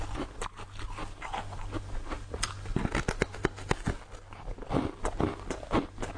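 Biting and crunching into a block of frozen coloured ice, then chewing it, close to the microphone: a quick, irregular run of sharp cracks and crunches.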